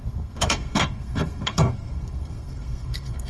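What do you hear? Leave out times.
Sharp metal clinks and knocks from the new rear stabilizer bar link being handled and fitted on a 2003 Toyota Camry's suspension.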